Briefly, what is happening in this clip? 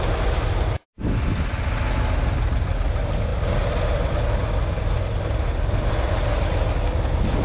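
David Brown 770 Selectamatic's 2.4-litre three-cylinder diesel engine running steadily under load, pulling a two-furrow mounted plough.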